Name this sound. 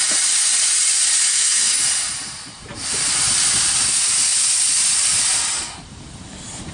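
steam locomotive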